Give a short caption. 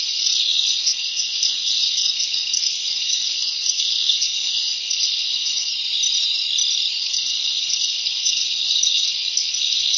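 Steady night-time insect chorus, high-pitched and continuous, with rapid repeated chirps layered over it.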